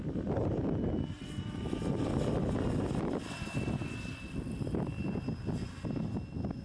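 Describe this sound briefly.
Diabolo 700 RC helicopter flying, its rotor blades whooshing in swells as it passes.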